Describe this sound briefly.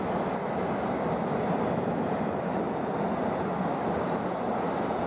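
EF510 electric locomotive hauling a long container freight train through a station: the steady rumble and rattle of the wagons' wheels on the rails.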